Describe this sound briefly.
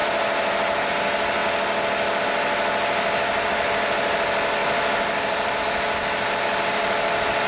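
Automatic car wash machine running: a steady mechanical hum made of several constant tones over an even hiss, with no change in speed or pitch.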